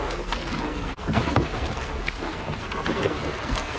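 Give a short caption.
Kayak paddle strokes: the blades dip and pull through calm canal water, splashing and dripping at each stroke.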